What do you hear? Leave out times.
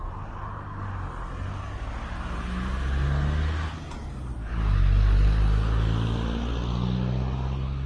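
A motor vehicle driving past on the road, its engine note shifting in pitch as it pulls through the gears.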